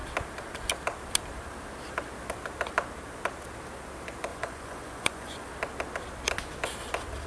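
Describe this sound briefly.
Hairy woodpecker chiselling into a tree trunk.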